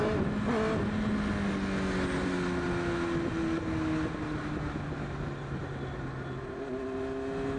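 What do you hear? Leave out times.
Honda Fireblade 929's inline-four engine revving under way, its note rising and falling several times as the throttle is opened and closed.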